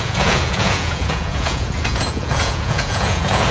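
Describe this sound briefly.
Freight train of tank cars and covered hoppers rolling past close by: a loud, steady low rumble of steel wheels on rail, with continual clicking and clacking as the wheels pass over the track.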